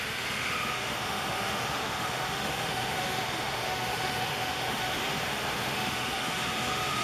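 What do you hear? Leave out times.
Helicopter cabin noise in flight: the turbine engines and rotors make a steady, loud drone.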